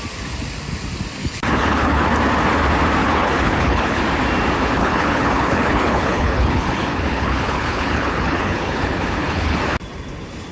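Steady road traffic noise from cars on a wide multi-lane road, starting abruptly about one and a half seconds in and cutting off sharply near the end, with quieter outdoor background either side.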